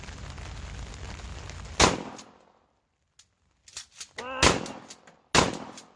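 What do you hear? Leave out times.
12-gauge pump-action shotgun fired several times, sharp loud reports with gaps between them, and the clack of the fore-end racked between shots to eject the spent shell.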